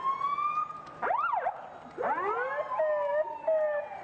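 Fire truck siren sounding through changing patterns: a slow rising wail, then quick up-and-down whoops, a short stretch of two-tone pulsing, and more sweeps near the end.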